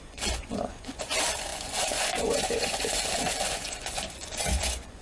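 Clear plastic packaging crinkling as a silicone stamp set on a green backing card is handled and slid out of its sleeve. There is a soft knock about half a second in and another near the end.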